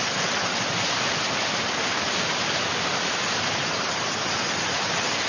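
Duduma Waterfall's falling water: a steady, even rushing hiss with no rhythm or breaks.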